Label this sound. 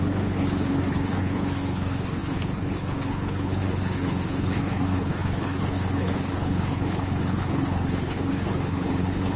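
lawn mower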